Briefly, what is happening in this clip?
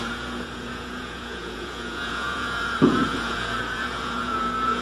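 Steady low electrical hum.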